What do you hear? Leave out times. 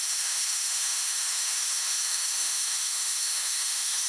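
Compressed air rushing steadily through an open venturi nozzle onto a small fan.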